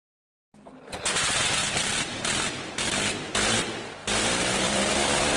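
Early rotary aircraft engine sound starting about half a second in, loud and rough, cutting out and back in about five times in quick succession, then running on steadily with its pitch rising slightly.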